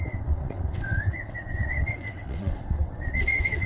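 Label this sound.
whistling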